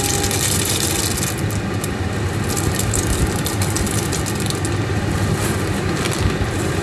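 Macaroni sopas boiling in a metal pot while a spoon stirs it: scattered light clicks and scrapes of the spoon against the pot over a steady bubbling hiss.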